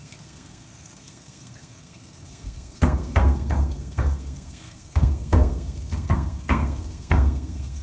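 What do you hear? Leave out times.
Small hands slapping the flat sheet-metal side of a white household appliance, giving deep drum-like thumps.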